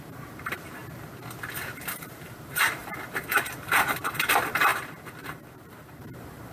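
Plastic trading-card pack wrapper crinkling and tearing as the pack is opened by hand, a run of short crackles from about one to five seconds in.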